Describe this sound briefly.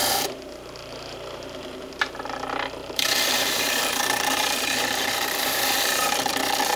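Shop-made disc sander running.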